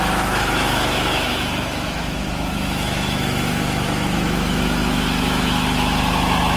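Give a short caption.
Small engine running steadily, with a noisier rattle higher up that swells and fades.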